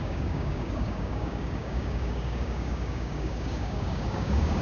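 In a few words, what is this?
traffic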